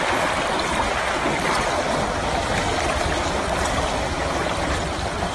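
Creek water running steadily, a continuous rushing of the current with no breaks.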